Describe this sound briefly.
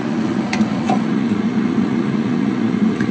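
Handheld hair dryer blowing, a steady rush of air.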